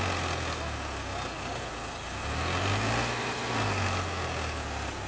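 Eicher 5660 tractor's diesel engine working hard under load, its revs swelling and easing twice as it strains to drag a heavily loaded trailer through deep mud.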